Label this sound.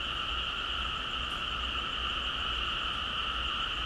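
frog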